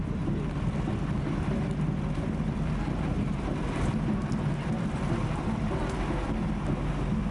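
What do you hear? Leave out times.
Wind buffeting the camera's microphone: a steady, loud low rumble, with indistinct street voices underneath.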